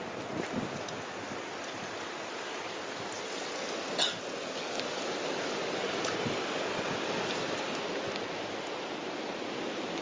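Steady rush of ocean surf breaking, with a brief click about four seconds in.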